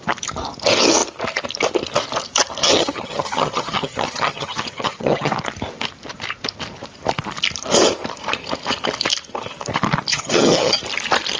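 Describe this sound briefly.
Close-miked wet eating: slurping wide flat noodles out of broth and chewing them.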